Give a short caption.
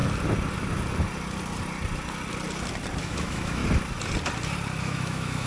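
Motorcycle engine running as the bike is ridden.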